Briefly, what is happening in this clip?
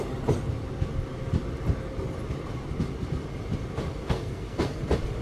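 Passenger express train pulling slowly out of a station, heard from the coach doorway.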